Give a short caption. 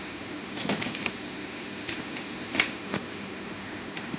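A cat's paws and claws moving over a woven fabric couch cushion: a few short bursts of light clicking and scratching.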